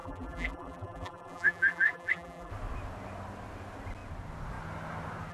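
A series of short, high chirps, each rising quickly in pitch: two together at the start, single ones about half a second and half a second in, then four in quick succession about one and a half seconds in.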